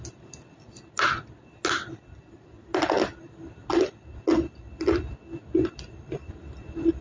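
Crunchy bites into a dry white lump of edible clay, then chewing: a loud crunch about a second in, another just after, then a run of crunches about every half second that fade toward the end.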